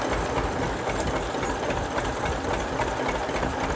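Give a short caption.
A 1936 John Deere D's two-cylinder engine being turned over by a flat belt, with a steady rhythmic chugging.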